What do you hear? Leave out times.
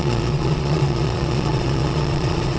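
Aprilia Tuono V4 1100 RR's 65-degree V4 engine running at a steady, nearly unchanging engine speed while the motorcycle cruises, heard from on board the bike.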